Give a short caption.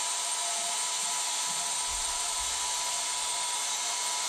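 Electric air pump running steadily, a whine over rushing air, filling an inflatable.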